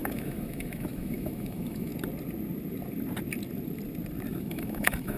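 Underwater sound of shallow sea water moving around a submerged camera: a steady low rumble with scattered sharp clicks and ticks, and a slightly louder knock near the end.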